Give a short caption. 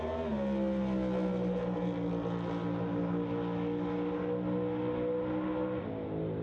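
Drag car's engine at full throttle on a quarter-mile pass.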